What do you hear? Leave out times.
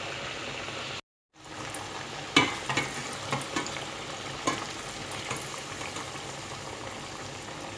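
Flour-and-egg-coated potato wedges deep-frying in hot canola oil in a stainless steel pot: a steady sizzling and bubbling, with a few clinks of a metal slotted spoon against the pot as the wedges are turned.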